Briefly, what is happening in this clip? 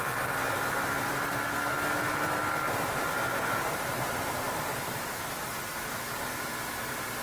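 Wind rushing over an action camera's microphone on a moving Suzuki GSX 150 motorcycle, with the bike's single-cylinder engine running underneath.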